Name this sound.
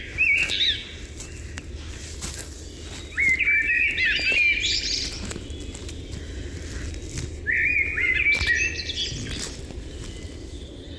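bird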